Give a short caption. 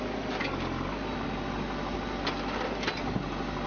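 JCB backhoe loader's diesel engine running steadily while its rear bucket digs into earth and stones, with scattered knocks and clanks of the bucket and rocks.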